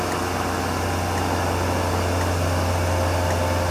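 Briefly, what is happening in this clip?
Steady low mechanical hum, like a motor or machine running, with slowly drifting higher tones above it and a gradual rise in loudness.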